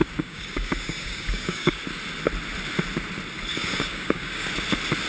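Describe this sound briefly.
Skis sliding and scraping over packed snow, with wind rushing over a GoPro camera and many sharp knocks throughout.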